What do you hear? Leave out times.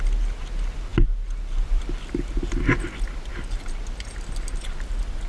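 Dogs walking on asphalt: faint scattered ticking and pattering of paws and prosthetic feet on the pavement over a low steady rumble.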